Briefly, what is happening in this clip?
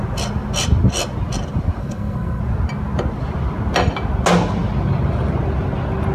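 Metal knocks and clanks from a steel wrench and the steel parts of a rod rotator as its actuator body is worked loose and taken off.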